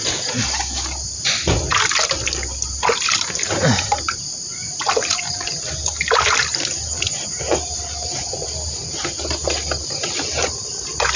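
Water splashing and dribbling in irregular short splashes as a potted bird's nest fern is washed down.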